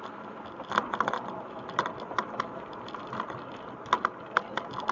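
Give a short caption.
Steady road and engine noise heard from inside a moving car.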